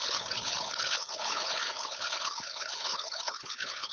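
Handheld stick blender running in a saucepan of fruit purée, a steady whirring, churning sound with a few faint clicks, as sugar and cornflour are blended in until smooth.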